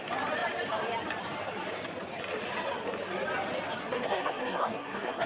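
Several people talking over one another, a steady chatter of voices with crowd babble behind it in a busy dining hall.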